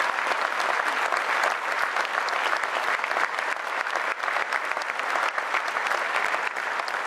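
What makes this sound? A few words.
applause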